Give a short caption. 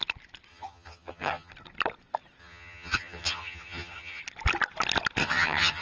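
Water sloshing and gurgling around a camera that dips in and out of the surface, with rushing splashes a few times and many sharp little taps and clicks.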